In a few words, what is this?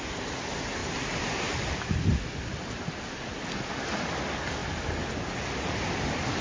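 ocean waves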